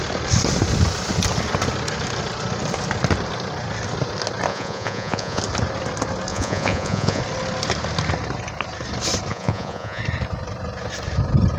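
Toyota Land Cruiser Prado engine running at low speed as the 4x4 crawls over loose rocks, with stones clicking and crunching under the tyres now and then.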